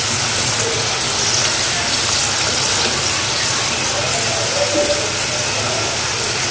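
Hot oil sizzling steadily as onion pakoras and potato fries deep-fry in a pan, with a short click near the end.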